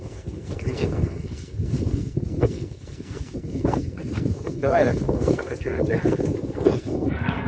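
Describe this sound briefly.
Light propeller airplane flying overhead.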